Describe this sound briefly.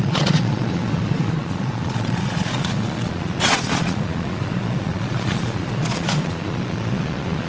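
Outdoor ambience dominated by a steady low rumble of vehicle traffic.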